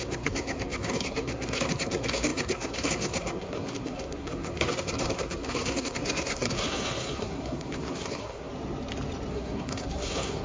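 Pet hedgehog eating from a spoon held at its mouth: a rapid, unbroken run of small clicks and smacks from its chewing and licking.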